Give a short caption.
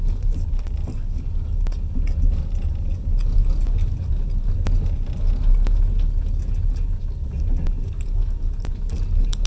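Passenger train running, heard from on board: a steady low rumble of wheels on rails, with a few faint clicks and rattles.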